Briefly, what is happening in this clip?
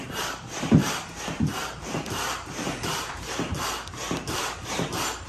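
A hand pump inflating an inflatable paddle board, worked in quick steady strokes.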